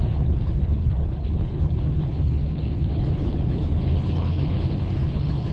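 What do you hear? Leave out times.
Steady low rumble of road and engine noise heard inside a moving car's cabin in city traffic.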